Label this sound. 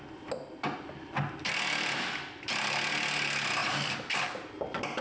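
cordless drill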